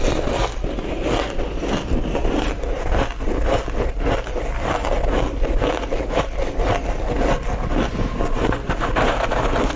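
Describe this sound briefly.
Shaved ice crunching as it is bitten and chewed from small hand-packed lumps, a dense, continuous run of crunches, along with the scrape of fingers gathering and pressing the soft ice.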